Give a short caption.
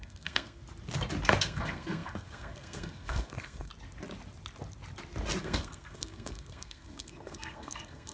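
Month-old Maltese puppies whimpering and yipping softly, with scuffling and chewing noises as they eat from a bowl and play.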